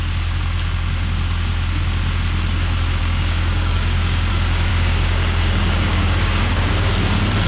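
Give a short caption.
Tractor engine running steadily as the tractor drives closer while mowing, growing gradually louder.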